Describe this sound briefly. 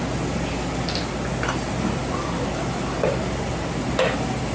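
Kitchen utensils and dishes clinking.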